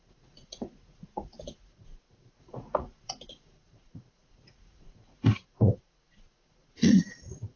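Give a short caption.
Scattered small clicks and knocks over a video-call connection.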